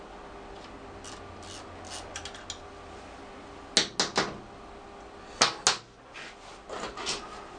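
Hand tools and small metal parts being handled while a motorcycle rectifier's mounting fastener is undone: faint light clicks at first, then three sharp metallic clinks about four seconds in, two more near six seconds, and a few softer clinks near the end.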